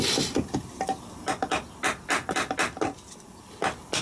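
Hammer tapping repeatedly on a stuck retainer on an LT230 transfer box casing: a run of sharp metallic taps, about three a second with short pauses, to knock the retainer free.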